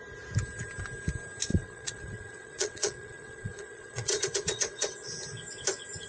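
Clicking of a Tektronix 2236 oscilloscope's detented rotary switches and knobs being turned by hand: scattered single clicks, then a quick run of clicks a little past the middle. A faint steady high whine sits underneath.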